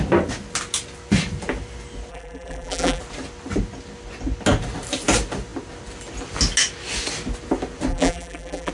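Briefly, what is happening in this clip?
Leather work boot being taken apart by hand and with pliers: irregular sharp snaps, creaks and tearing as the sole is pulled and pried away, a few of them loud, over a faint steady hum.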